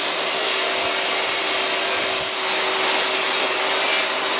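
Portable jobsite table saw running steadily with a constant motor hum while it rips a plywood panel lengthwise.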